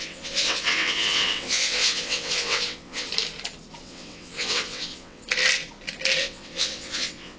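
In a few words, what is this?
wrapper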